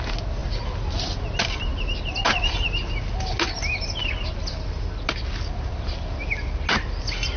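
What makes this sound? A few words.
hoe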